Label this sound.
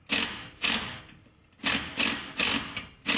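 impact driver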